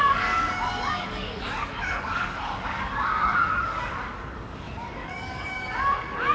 End of School Childrens Playground
One of Berlins most characteristic late afternoon sounds, here with distant roars from Tegel airport.
Berlin, Germany, 3 November 2011